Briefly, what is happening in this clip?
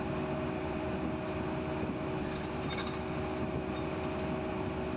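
Scania N230UD double-decker bus heard from on board, its five-cylinder diesel and transmission note rising in several steps as it accelerates and changes up.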